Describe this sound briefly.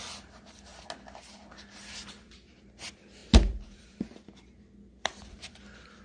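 Hands pressing and rubbing a rubber door weather strip into a car's door frame.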